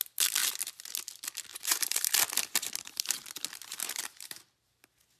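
Foil wrapper of a Panini Playoff football card pack being torn open and crinkled by hand, a dense run of crackling that stops about four and a half seconds in as the cards come out.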